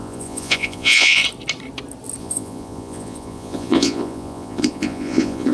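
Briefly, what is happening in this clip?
Handling noises on a wooden tabletop: scattered light clicks and taps as a tiny cork stopper is handled and set down.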